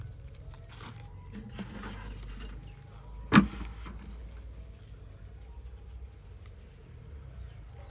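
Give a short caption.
Handheld pump sprayer hissing briefly as it mists a potted cutting, over a steady low rumble and scattered small clicks.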